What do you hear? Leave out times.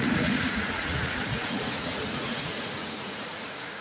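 Sea waves breaking on a pebble beach and around steel pier piles, each wave crashing in and washing back with a hiss.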